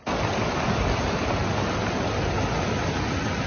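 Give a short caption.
Muddy flood water rushing in a swollen river, a steady rushing noise.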